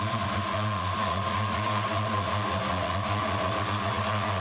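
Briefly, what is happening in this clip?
Electric motors and propellers of an FPV multirotor in flight, a loud steady buzzing whine picked up by its onboard camera.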